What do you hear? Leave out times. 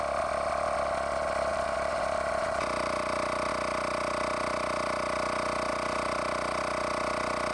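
Hoto Air Pump Pro battery-powered portable tire inflator running steadily as it pumps up a tire.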